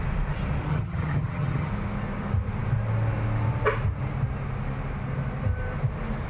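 Steady low road and engine rumble heard from inside a moving vehicle, with a brief higher-pitched sound about four seconds in.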